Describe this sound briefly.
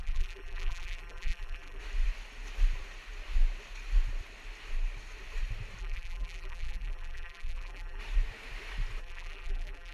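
A person wading through a cave stream.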